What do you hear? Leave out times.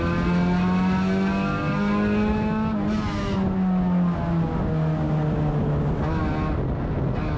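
Engine of a 1600-class banger race car, heard from inside the stripped cabin, revving up and easing off in two long swells.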